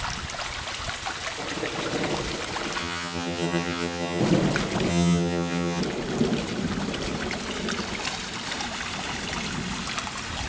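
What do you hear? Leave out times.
Steady rain from a supercell thunderstorm, with thunder.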